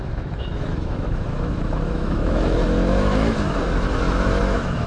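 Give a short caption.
Motorcycle engine running as the bike rolls slowly over a rough road, with a rumble of wind on the microphone.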